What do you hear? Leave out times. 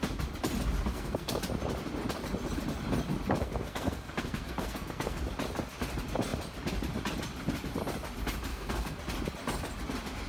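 A passenger train running, heard from inside a carriage: a steady rumble with the clickety-clack of wheels over rail joints.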